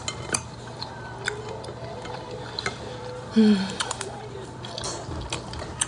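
Close-up eating sounds: chewing and lip smacks with scattered small clicks as crab legs are picked apart by hand, and one louder brief sound with a short hum about three seconds in.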